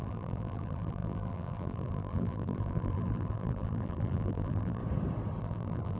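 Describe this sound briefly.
John Deere tractor's engine running steadily as it drives a slurry drag-hose applicator across the field, a low rumble with an uneven level.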